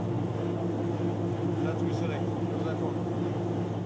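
Winery machinery running with a steady, low hum.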